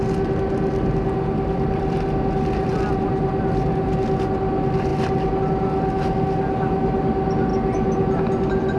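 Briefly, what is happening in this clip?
Airbus A319 cabin noise while taxiing: a steady rumble with a constant droning whine from the engines at idle and the cabin air.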